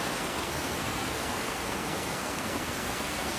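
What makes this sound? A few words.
waterfall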